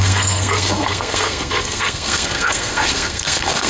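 Goldendoodle panting as it runs.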